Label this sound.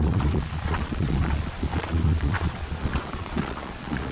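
footsteps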